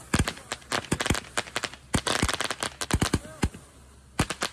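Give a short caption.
A consumer aerial firework cake fires a rapid, unbroken run of shots and crackling bursts, like machine-gun fire.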